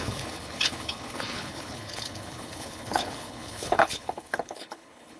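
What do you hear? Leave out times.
Steady patter of rain, with scattered sharp metallic clicks and clinks from a wrench working the lower bolt of a minivan's rear shock absorber.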